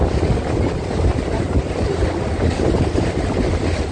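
Small motor launch on the sea: engine hum under a steady rush of wind on the microphone and water against the hull.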